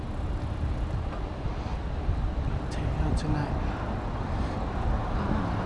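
Steady low rumble of a city street: wind buffeting the microphone and road traffic. A man's voice comes in briefly a little after halfway and again near the end.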